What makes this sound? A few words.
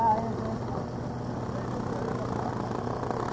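engine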